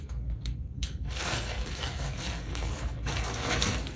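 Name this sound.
clothing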